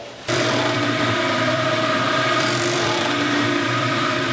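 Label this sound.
fish cake machine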